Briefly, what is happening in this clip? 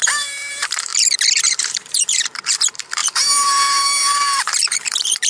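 A hammer tapping a flathead screwdriver against a steel hatch strut bracket, with many sharp metal clicks and taps, to drive out a fastener whose head has been drilled off.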